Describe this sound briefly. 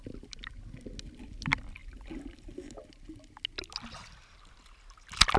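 Water sloshing and gurgling around an action camera held at and under the surface, with a muffled underwater rumble.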